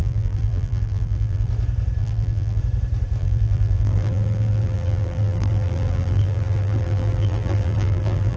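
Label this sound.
UTV engine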